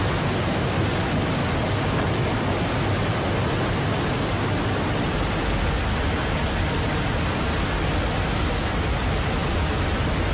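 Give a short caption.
Loud steady rush of wind through the open paratroop door of a C-130J Super Hercules in flight, over the low drone of its turboprop engines.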